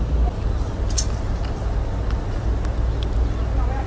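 Street background sound with a steady low traffic rumble and a few faint clicks.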